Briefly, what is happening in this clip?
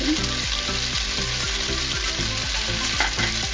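Chicken chow mein noodles and vegetables sizzling in a nonstick frying pan while being tossed and stir-fried with a utensil: a steady frying hiss under the stirring.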